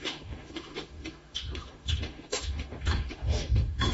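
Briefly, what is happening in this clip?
People chewing and slurping rice noodles close to the microphone.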